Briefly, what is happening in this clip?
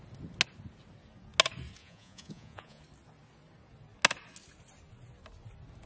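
A large steel chopping knife striking and cutting into a wooden pole resting on a stump: about six sharp chops, irregularly spaced.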